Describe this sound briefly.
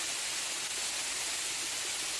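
Steady rain falling on a pond and the leaves of surrounding trees: an even hiss.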